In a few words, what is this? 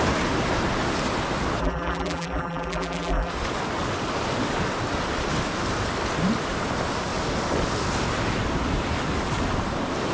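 noise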